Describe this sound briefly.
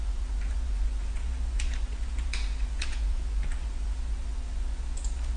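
Computer keyboard typing: scattered, irregular keystroke clicks with pauses between them, over a steady low electrical hum.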